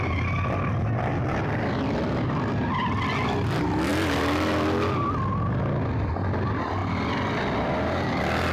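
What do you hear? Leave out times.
Harley-Davidson motorcycle engine revving hard and steadily loud while the rear tyre spins and squeals on asphalt in a burnout.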